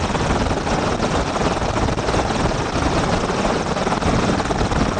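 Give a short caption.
AH-64 Apache helicopter's twin turboshaft engines and rotor running steadily while it sits on the ground, a hot rearming with the aircraft powered up.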